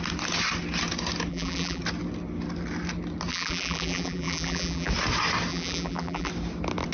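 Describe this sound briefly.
Pages of a paperback book being leafed through by hand.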